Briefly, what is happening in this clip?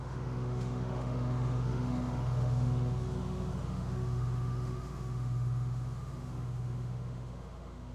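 A lawn mower engine running steadily.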